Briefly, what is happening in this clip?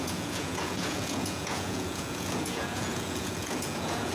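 Horizontal flow wrap packing machine running steadily, a continuous mechanical clatter with repeated short clicks as it wraps stick ice cream bars in film.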